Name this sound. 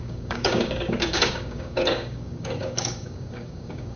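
pliers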